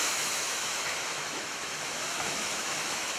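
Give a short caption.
A cargo ship hull side-launched into a canal.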